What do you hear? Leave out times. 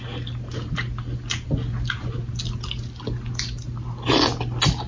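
Mouthfuls of Cap'n Crunch with Crunch Berries cereal chewed with the mouth closed: faint, irregular crunches.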